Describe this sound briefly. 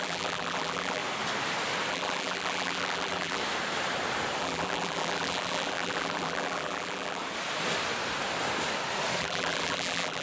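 Ocean surf breaking and washing up a sandy beach, foaming waves making a steady rush.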